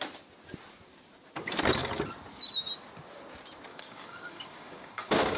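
A sliding glass door running in its track: two short noisy slides, about one and a half seconds in and near the end, with a few small clicks between them.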